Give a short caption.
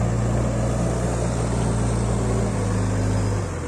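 Backhoe loader's diesel engine running steadily under load while it digs and carries soil.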